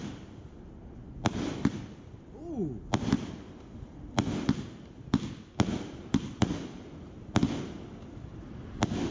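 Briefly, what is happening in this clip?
Aerial consumer fireworks going off.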